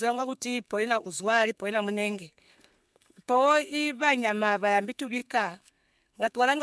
Simatelele, Binga, Zimbabwe - I'm Polina Munenge, a weaver....
Polina Munenge is a member of Simatelele Women’s Forum and a weaver. In her interview she talks about a number of common weaving patterns among the women. She also explains how the weavers are selling their products.
a recording by Ottilia Tshuma, Zubo's CBF at Simatelele; from the radio project "Women documenting women stories" with Zubo Trust, a women’s organization in Binga Zimbabwe bringing women together for self-empowerment.
Zambia, 26 July, 19:00